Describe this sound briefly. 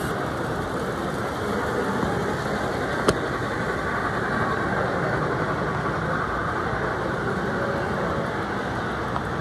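Model trains running on the layout's track, a steady rumble of wheels and motors as freight cars roll over steel trestle bridges.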